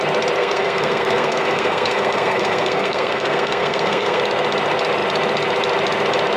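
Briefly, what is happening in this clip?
Metal lathe running with its four-jaw chuck spinning: a steady hum and gear whine, with a carbide insert tool taking light turning passes on bronze stock.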